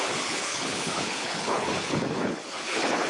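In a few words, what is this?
steam locomotive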